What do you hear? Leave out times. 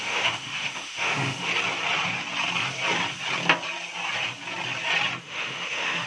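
Metal ladle clicking against a large metal cooking pot as the rice water is stirred over a wood fire.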